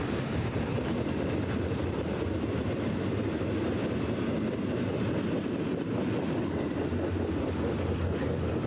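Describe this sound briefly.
Freight train of double-stack container well cars rolling past at close range: a loud, steady noise of steel wheels running on the rails.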